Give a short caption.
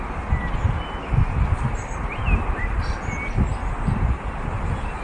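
Low, uneven rumble of wind and bicycle movement on the microphone, with a few short, high bird chirps now and then.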